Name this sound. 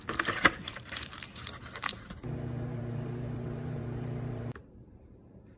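faucet and microwave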